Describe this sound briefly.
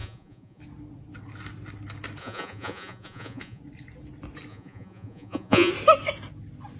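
Dry cat kibble being scooped from a plastic storage bin with a small bowl and tipped into a dish, the pellets rattling and clinking against the bowls.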